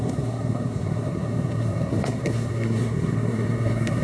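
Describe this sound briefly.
A motorboat engine running steadily as the boat passes, getting slightly louder.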